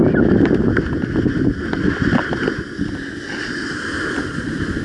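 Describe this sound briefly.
Wind rushing over the microphone of a skier's action camera during a downhill ski run.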